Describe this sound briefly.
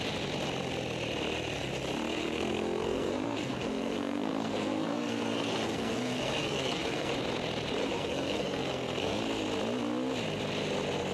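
Husqvarna enduro motorcycle engine under hard riding, its pitch rising and falling over and over as the rider opens and closes the throttle, heard from a helmet-mounted camera.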